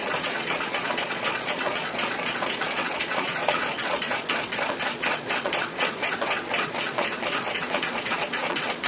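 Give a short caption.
1890s German pendulum wall clock ticking steadily, a quick, even run of faint ticks.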